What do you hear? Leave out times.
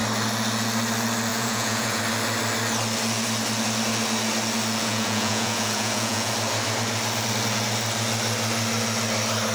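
Stihl backpack mist blower's two-stroke engine running steadily at a constant high speed, with the rush of air through its blower tube.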